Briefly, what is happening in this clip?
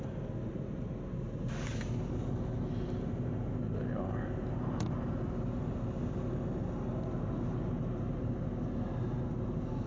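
Car engine running steadily, heard from inside the cabin as a constant low hum, with a few scattered sharp knocks and thumps.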